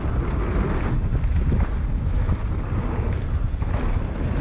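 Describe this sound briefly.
Wind buffeting the microphone over the rolling noise and rattle of a mountain bike ridden down a dirt freeride trail, with frequent small knocks from bumps.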